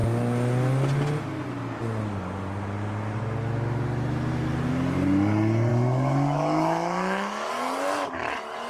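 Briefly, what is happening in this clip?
BMW M135i xDrive's tuned N55 turbocharged straight-six with a TTE550 big turbo, accelerating hard at full throttle. It launches and climbs in pitch through the gears, dropping sharply at each upshift, fades as the car runs away.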